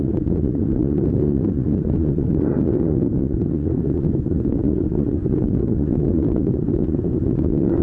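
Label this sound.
wind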